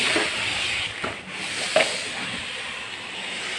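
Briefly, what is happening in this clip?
Metal door hardware being worked: stainless lever handles pressed and released and the mortise latch clicking and rattling in an irregular run, with a couple of low thuds as the door moves against its frame.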